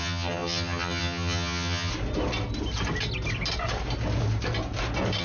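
Scattered light plastic clicks and taps as the hinged side boards of a toy tractor trailer are folded open by hand, over a steady low hum.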